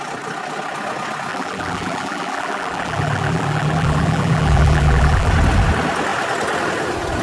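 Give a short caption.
Jeep engine running as it drives, with wind and road noise rushing past.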